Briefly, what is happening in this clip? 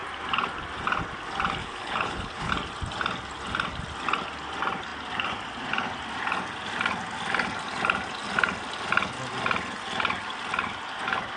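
No. 2 universal milling machine cutting helical gear teeth into a gear shaft with a disc cutter, coolant running over the cut.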